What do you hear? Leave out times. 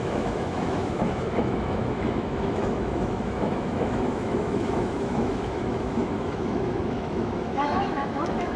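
Eight-car Semboku Rapid Railway 5000-series electric train running along a station platform, with a steady rumble of its wheels on the rails.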